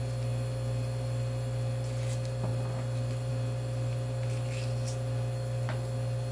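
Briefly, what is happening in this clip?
Steady low hum of a freezer running as it cools down to temperature.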